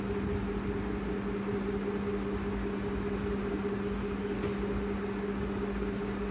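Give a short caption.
Steady electric hum of a Juki industrial sewing machine's motor left running while the machine itself is stopped, with a few faint clicks.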